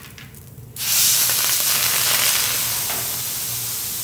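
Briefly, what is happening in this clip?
Halved lobster sizzling on a hot steel teppanyaki griddle.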